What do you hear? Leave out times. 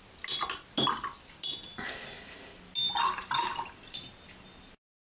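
A paintbrush rinsed in a glass water jar.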